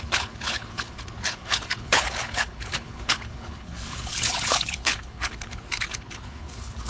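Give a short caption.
Hands scooping soaked wheat seed out of a bucket of water, with irregular splashes and drips, among clicks and clatter from plastic seed trays.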